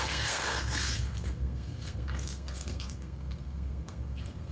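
Padded paper mailer envelope crinkling and tearing as it is pulled open, loudest in the first second, then faint scattered crackles as the plastic-wrapped item inside is handled.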